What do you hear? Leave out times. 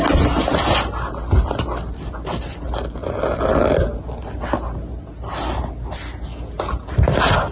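A blade scraping and slitting the seal of a small cardboard box, with hands rubbing, picking at and tapping the box.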